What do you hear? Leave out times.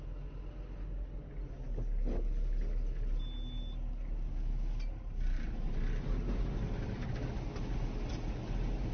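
Combine harvester with a corn header running, heard from inside its cab: a loud, steady low engine and machinery drone.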